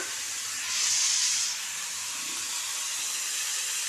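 Food sizzling steadily as it fries on a gas stove, with one sharp metallic clank at the start and a louder stretch of sizzle about a second in.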